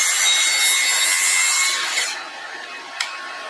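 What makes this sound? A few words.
track saw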